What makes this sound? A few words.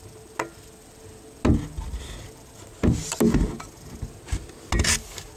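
handling noise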